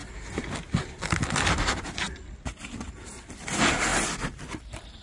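Unpacking handling noise: foam and cardboard packaging rustling and scraping, with a few sharp knocks. There are two longer rustles, about a second in and near four seconds in.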